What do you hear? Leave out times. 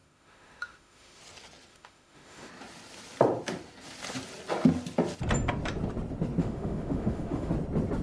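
Straw packing rustling, with clicks and knocks, as a wicker hamper is unpacked.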